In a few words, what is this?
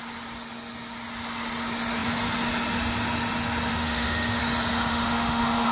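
heat gun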